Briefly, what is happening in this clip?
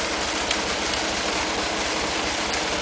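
An engine running steadily under a constant splashing of water as carp thrash in a net.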